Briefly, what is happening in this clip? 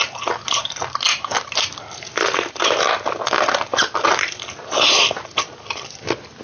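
Close-up sounds of a man eating chicken biryani and a chicken leg piece by hand: biting, tearing and chewing, a dense, irregular run of sharp crunches and clicks. There are thicker stretches of chewing about a quarter and half way through.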